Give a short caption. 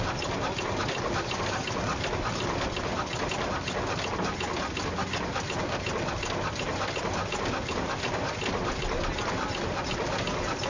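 Christoph & Unmack stationary engine running steadily, with an even, rapid clatter of mechanical clicks from its valve gear.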